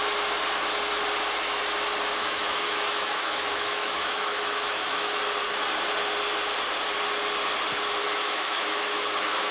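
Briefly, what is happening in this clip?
Steady industrial machinery noise with a low hum.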